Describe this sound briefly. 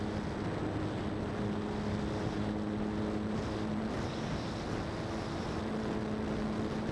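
Calypso RC airplane's motor and nose propeller running at a steady pitch, heard from a camera mounted on the plane in flight, with heavy wind rush over the microphone.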